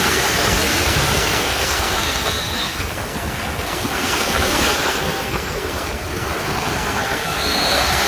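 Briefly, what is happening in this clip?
Sea waves washing onto a sandy beach.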